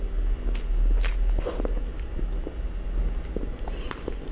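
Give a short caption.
Close-miked eating of a soft cream cake: bites, chewing and wet mouth smacks, heard as irregular sharp clicks over a steady low hum.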